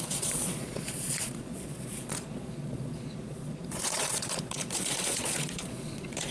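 Paper crinkling and rustling as it is handled: a few faint rustles, a short lull, then louder, denser crumpling from about four seconds in and again near the end.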